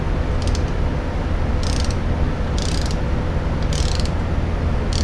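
Socket ratchet clicking in short bursts about once a second as a pipe tap is turned by hand into an aluminum transmission case, over a steady low hum.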